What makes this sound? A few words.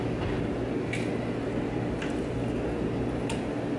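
pineapple handling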